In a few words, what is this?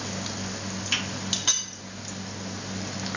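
tongs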